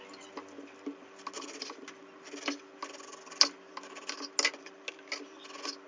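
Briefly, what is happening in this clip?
Kitchen knife slicing oranges on a wooden chopping board: repeated cutting strokes and sharp knocks of the blade on the board, over a faint steady hum.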